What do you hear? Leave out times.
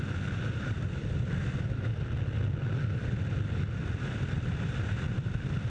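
Freefall wind noise.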